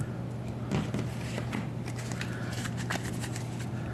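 Tarot cards handled on a wooden table: a few faint clicks and taps of cards, then near the end the deck starts being shuffled. A low steady hum runs underneath.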